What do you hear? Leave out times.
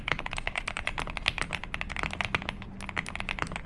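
Continuous typing on a Mr. Suit mechanical keyboard with lubed Marshmallow switches, a polycarbonate plate, full foam and GMK keycaps: a dense stream of key clacks.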